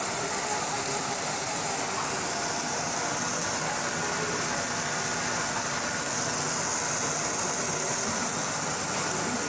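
Snack puffing extruder running: a steady, loud, hiss-heavy machine noise with a faint hum held through it.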